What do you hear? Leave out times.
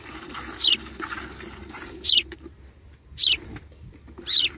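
Streams of milk squirting from a cow's teats into a steel pail half full of frothy milk during hand milking.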